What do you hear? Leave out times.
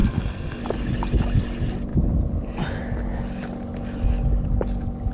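A boat's engine idling with a steady hum, under wind and water hiss that swells and fades, with scattered sharp clicks and knocks.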